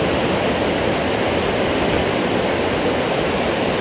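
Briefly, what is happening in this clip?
Ocean surf breaking on a sandy beach.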